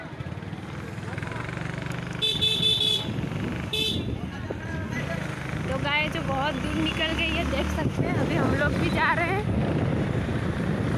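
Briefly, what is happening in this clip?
Riding on a motorcycle.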